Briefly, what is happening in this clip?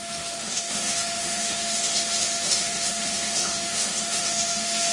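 Flood coolant streaming from a CNC mill's coolant nozzles and splashing into a measuring cup and the machine's enclosure, with the coolant pump running under it as a steady hum.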